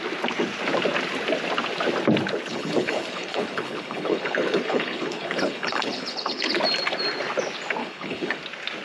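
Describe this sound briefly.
Canoe paddling.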